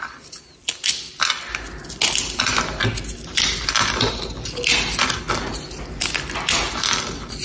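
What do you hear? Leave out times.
Crisp fried semolina puris snapping and crumbling as a hand breaks them over a plate: a scattering of faint, sharp cracks at irregular intervals.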